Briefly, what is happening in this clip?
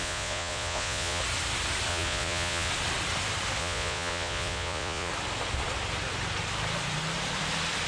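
A car driving through floodwater on the road, its tyres swishing and spraying through the standing water over the low hum of its engine.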